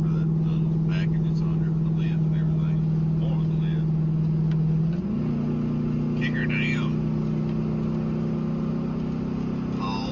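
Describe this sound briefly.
Inside the cab of a 2003 Hummer H2, its 6.0-litre LS V8 drones steadily at highway cruise.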